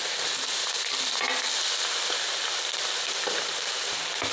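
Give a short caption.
Hot oil in a stone kadai hisses quietly.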